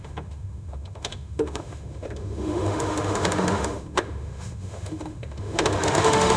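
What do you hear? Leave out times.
Electric sewing machine stitching through fabric: a few light clicks.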